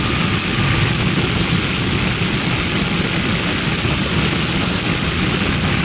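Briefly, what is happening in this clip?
Ultralight aircraft's engine and propeller running steadily in flight, heard from the open cockpit under a heavy rush of wind on the microphone.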